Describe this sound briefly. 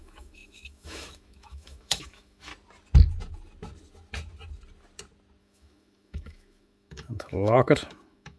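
Metal parts of an old Hitachi TR8 plunge router being handled as its base and springs are fitted back on: scattered clicks and knocks.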